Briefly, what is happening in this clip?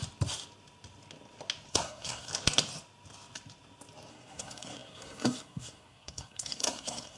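Thick plastic packaging of a tofu block crinkling and tearing as a Spyderco Native 5 folding knife cuts it open, with irregular crackles and clicks.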